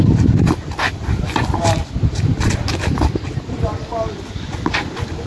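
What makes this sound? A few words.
tennis ball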